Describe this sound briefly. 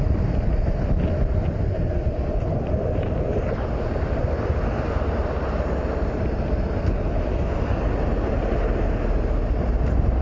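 Honda CB500X motorcycle at freeway speed: a steady rush of wind over the microphone mixed with the low drone of the parallel-twin engine and the tyres on the road. Late on, the low note shifts up and down a few times.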